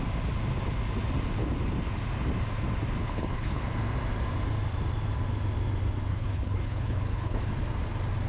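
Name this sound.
motorcycle engine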